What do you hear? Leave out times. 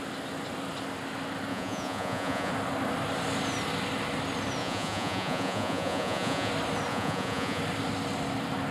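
Case IH 9230 Axial-Flow combine running under load as it cuts wheat with its draper header: a steady engine and threshing hum that grows louder as the machine comes closer.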